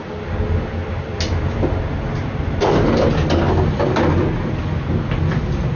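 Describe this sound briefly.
Otis passenger lift arriving at a floor: a steady low hum from the car, a sharp click.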